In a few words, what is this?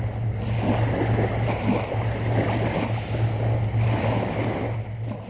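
sea waves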